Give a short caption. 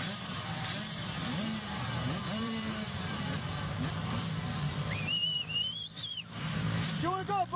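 Small youth dirt-bike engines running and revving, rising and falling in pitch, with people shouting at times.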